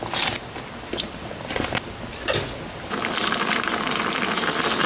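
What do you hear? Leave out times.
Malatang sauce and broth in an electric multicooker pot: liquid pouring and bubbling.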